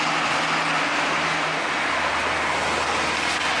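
A bus's engine hum fading as it drives away, over a steady wash of street traffic noise; the hum dies out about two seconds in.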